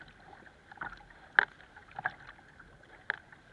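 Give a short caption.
Sea water lapping and slapping against a plastic sit-on-top kayak hull, heard close up through the boat, with irregular splashes and a few sharper knocks.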